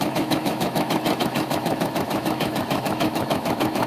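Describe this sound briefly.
Brother SE425 embroidery machine stitching steadily, a rapid even rattle of the needle going up and down.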